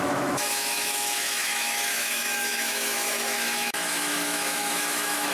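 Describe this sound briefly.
Laimet 120 sawmill running and sawing timber: a loud, steady saw and machine noise with a held hum.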